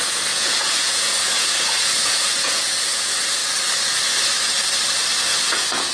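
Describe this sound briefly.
Mixed vegetables sizzling in hot oil in a stainless steel pot as they are stirred, a steady hiss.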